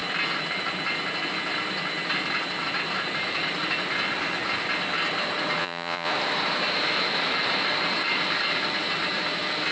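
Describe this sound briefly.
Dutch automatic level crossing's warning bells ringing steadily with the barriers down, over a continuous hiss and rumble from an electric train near the crossing.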